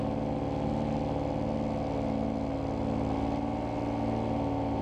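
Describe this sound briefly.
Paramotor engine and propeller running steadily at cruising throttle in low flight.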